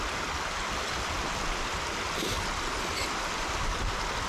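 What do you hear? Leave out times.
A few light clicks and knocks of camp cooking gear being handled, over a faint steady rushing hiss.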